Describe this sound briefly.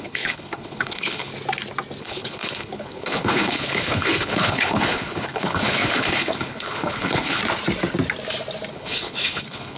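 Sulfuric acid draining from a sealed six-bottle acid pack into the cells of a new YTX7A-BS 12 V 6 Ah maintenance-free motorcycle battery, with irregular faint gurgles and pops. This is the first electrolyte fill that activates the battery.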